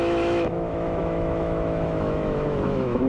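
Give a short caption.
BMW G80 M3's twin-turbo inline-six, with a non-resonated midpipe, pulling hard on track.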